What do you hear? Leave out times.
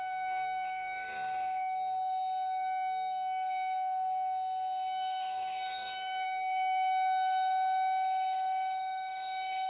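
Federal Signal 2001-130 outdoor warning siren sounding a steady tone at full pitch during a test, heard from close beneath it. The pitch holds level throughout, and the loudness swells and eases slightly.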